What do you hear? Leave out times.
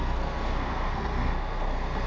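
Tour coach's engine idling, a loud steady rumble heard at its open front door.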